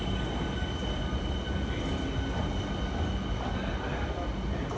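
Siemens Nexas electric suburban train pulling out of the platform: a steady low rumble with a constant high-pitched whine over it.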